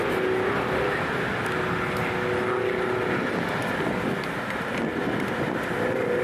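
Boeing 737-800's CFM56-7B turbofan engines at take-off power, heard from behind as the jet rolls away down the runway: steady jet noise with a held humming tone.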